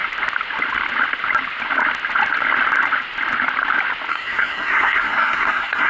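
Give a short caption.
Water gurgling and splashing at the nose of an inflatable stand-up paddleboard as it is paddled along a river, with paddle strokes dipping in. The audio plays sped up, so the sound is a dense, continuous chatter of small splashes.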